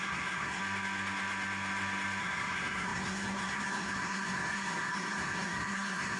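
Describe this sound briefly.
Electric countertop blender running steadily, grinding wet chutney ingredients into a paste.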